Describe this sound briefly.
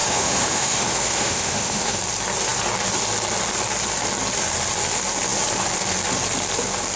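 Garlic paste sizzling hard in hot oil with cumin seeds and whole spices in a kadhai, being stirred with a steel ladle.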